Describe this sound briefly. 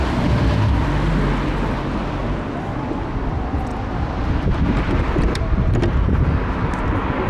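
Outdoor street noise, with a low rumble of traffic and wind on the phone's microphone.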